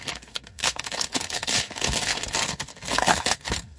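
Plastic wrapper of a trading-card pack being torn open and crinkled by hand: a dense, loud crackling that dies away near the end.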